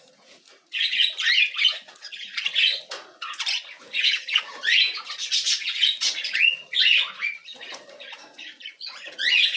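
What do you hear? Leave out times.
Budgerigars chattering.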